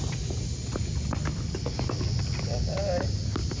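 Tennis ball struck by rackets and bouncing on a hard court during a rally: sharp pops about every second and a half, the loudest just over a second in, with footsteps on the court between them.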